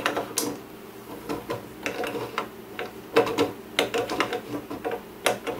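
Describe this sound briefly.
Irregular light clicks and ticks from the right Z-axis lead screw and carriage of a Creality CR-10S Pro 3D printer being worked, an axis that tends to stick, over a faint steady hum.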